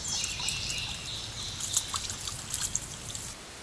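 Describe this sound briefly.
Coyote wading through a shallow creek: its steps make intermittent splashing and trickling in the water, coming in several spells.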